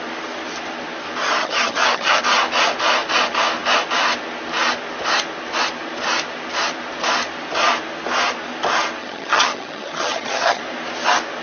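Sanding block rubbed back and forth over a balsa block wingtip, in even strokes about two to three a second that begin a second or two in. The strokes sound hollow, which the modeller takes as the sign that the tip is getting thin.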